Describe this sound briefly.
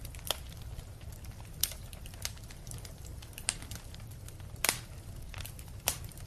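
Wood fire crackling in a fireplace: irregular sharp pops and snaps over a steady low rumble.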